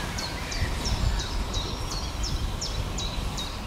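A small songbird repeating one short, high, falling note about three times a second, over a faint low background rumble.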